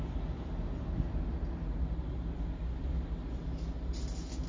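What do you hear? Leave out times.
Diesel engine of a Scania R tractor unit idling steadily.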